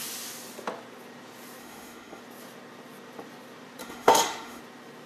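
Dough scraps and flour being scraped off a wooden work table with a hand scraper: a short scraping hiss at the start, a small click, then a sharp knock with a brief ringing tail about four seconds in, the loudest sound.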